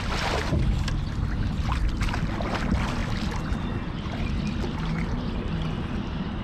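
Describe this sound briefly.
A hooked blue catfish thrashing and splashing at the surface beside the boat, in two spells, one of them with a sharp knock. Under it runs a steady low rumble.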